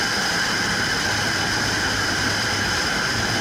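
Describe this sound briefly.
Motorcycle running at highway cruising speed, its engine note mixed with steady wind and road noise on a bike-mounted camera.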